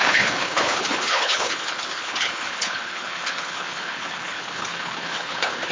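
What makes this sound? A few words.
truck engine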